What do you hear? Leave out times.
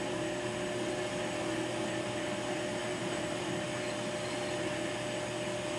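Ammco bench brake lathe running steadily with a constant hum and whine while its cutting bits take a fast pass across a brake rotor, removing metal.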